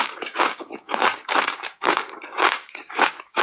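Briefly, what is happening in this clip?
A person chewing a mouthful of shaved ice with their mouth close to the microphone.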